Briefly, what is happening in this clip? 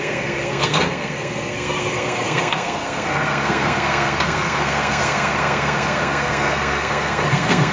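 Heavy diesel engines of a six-wheel crane dump truck and a Komatsu excavator running steadily.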